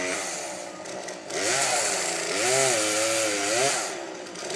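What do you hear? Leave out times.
Two-stroke chainsaw cutting into the trunk of a standing tree to fell it.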